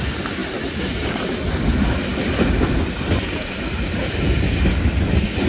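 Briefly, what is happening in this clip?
A freight train rolling past at close range: a steady heavy rumble of the wagons, with the wheels clacking over the rail joints.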